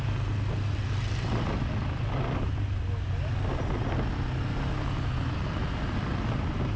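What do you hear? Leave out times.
A car driving steadily through town traffic: a constant low engine and road drone.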